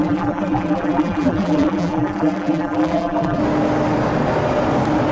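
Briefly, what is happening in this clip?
Loud, steady airport apron noise beside a parked jet airliner: an even rushing drone with a constant low hum.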